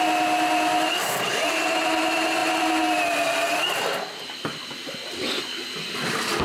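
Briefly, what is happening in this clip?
Milwaukee M18 battery drain-cleaning machine running, spinning a 7/8-inch cable being fed into a clogged floor drain: a steady motor whine that dips briefly several times.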